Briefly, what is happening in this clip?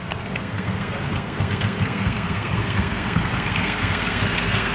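OO gauge model container freight train running past: the wheels of the locomotive and wagons rattle and hiss steadily along the model track.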